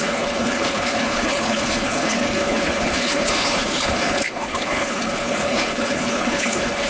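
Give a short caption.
A steady low hum with an even hiss underneath, with a few light clinks of chopsticks against metal bowls during eating.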